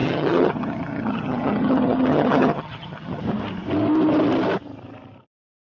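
Lion roaring in about three long bouts, the roar of the MGM logo, ending abruptly about five seconds in.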